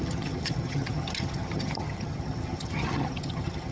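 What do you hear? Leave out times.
Czechoslovakian wolfdog gnawing and chewing a bone.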